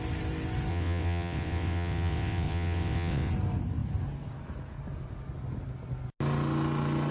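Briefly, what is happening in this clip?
Turbocharged 6.0 LS V8 of a single-cab Silverado pulling hard through the gears, heard from inside the cab, its note rising with each gear.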